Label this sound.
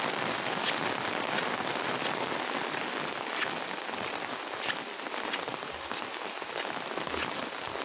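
rain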